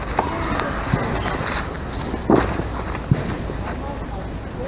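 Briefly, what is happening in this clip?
Footsteps in grass right beside the microphone.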